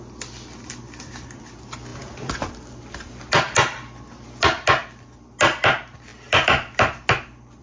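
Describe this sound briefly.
Trading cards being handled: faint scuffing.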